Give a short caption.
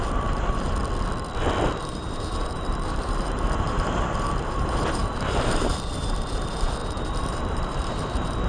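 The small electric motor and propeller of a Micro Interceptor RC plane whine steadily under heavy wind rush on its onboard camera's microphone.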